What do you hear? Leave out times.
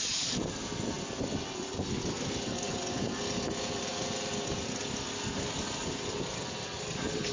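Pole chainsaw cutting tree branches, revving hard in three bursts whose pitch rises and sags as the chain works, over a steady running hum.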